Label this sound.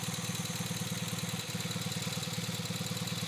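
motorcycle engine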